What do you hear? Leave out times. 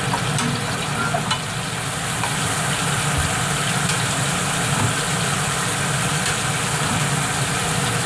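Nanban vinegar boiling with sliced okra in a frying pan: a steady bubbling hiss with a few small pops. It is being boiled to cook off the alcohol in the mirin.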